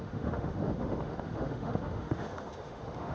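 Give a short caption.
Wind buffeting the microphone.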